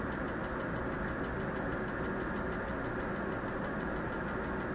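Steady hiss and low hum of background noise picked up by a webcam microphone, with faint, rapid, evenly spaced ticking at about eight a second.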